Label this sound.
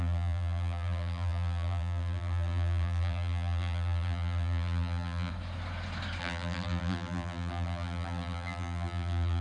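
bulldozer engine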